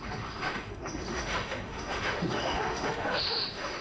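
Four-week-old puppies squeaking and whimpering in short, high-pitched cries while they wriggle and mouth a hand. A louder squeal comes about three and a half seconds in.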